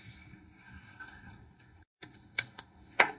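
A handful of sharp clicks and knocks from a laptop keyboard being worked and handled, the loudest about three and a quarter seconds in, after a faint room murmur.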